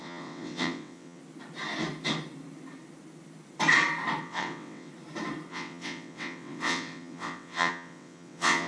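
Irregular knocks and clatters of things being handled in a kitchen, about a dozen over the stretch, the loudest about three and a half seconds in.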